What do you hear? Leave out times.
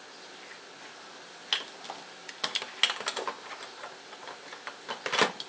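Hard plastic Beyblade parts clicking and rattling as they are picked out of a plastic packaging tray and set down in the plastic stadium.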